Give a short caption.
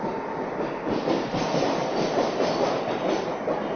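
ICF-built electric local train running, heard from inside the coach.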